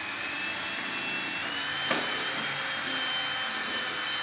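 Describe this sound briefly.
Cordless drill with a 1/8-inch bit boring a pilot hole through an aluminum diamond plate rocker panel for a self-tapping screw.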